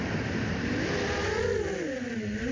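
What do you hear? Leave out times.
6-inch FPV quadcopter's brushless motors and two-blade props whining, the pitch swinging up and down with the throttle.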